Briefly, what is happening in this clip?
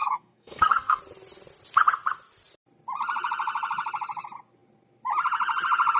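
Calls played as an ostrich's sound.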